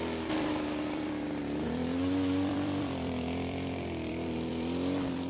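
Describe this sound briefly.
Small petrol string trimmer engine running steadily at speed, its pitch wavering slightly.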